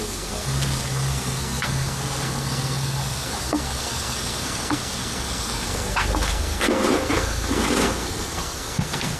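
Large kitchen knife cutting braised pig's trotters on a wooden cutting board: scattered sharp knocks of the blade on the board, with a quick flurry about five and a half to seven and a half seconds in, over a steady hiss.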